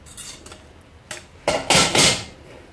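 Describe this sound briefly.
Irregular knocks and scrapes of a steel couscoussier steamer basket and a wooden spoon against a glazed clay bowl as steamed fine vermicelli is emptied out and spread, the seffa finished after its fourth steaming.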